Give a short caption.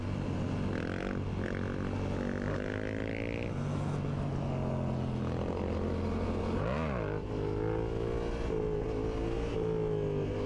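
Yamaha R7's parallel-twin engine running at a steady cruise under way, with wind and road noise.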